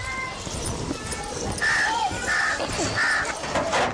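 A crow cawing three times in quick succession in the second half, with a few thinner bird calls earlier, over steady outdoor background noise.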